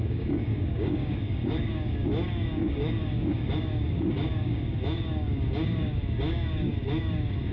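Motocross motorcycle engines running hard, heard from the rider's helmet, with a steady low rumble and an engine note that falls again and again, about once every half second or so.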